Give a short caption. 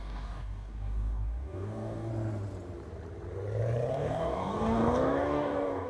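Maserati GranTurismo's V8 rumbling at low revs.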